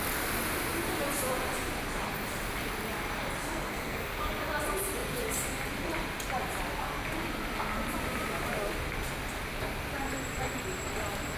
Xihu Station, Taipei - into the MRT station
walking into the MRT station, Sony PCM D50 + Soundman OKM II